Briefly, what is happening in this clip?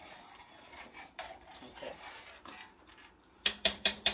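A utensil stirring creamy Alfredo sauce in a pan, with soft scraping and scattered light clicks against the pan.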